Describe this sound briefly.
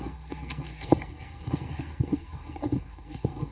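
Puppies nursing from their mother.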